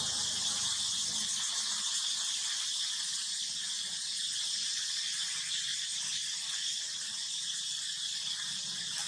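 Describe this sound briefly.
Steady high-pitched drone of insects.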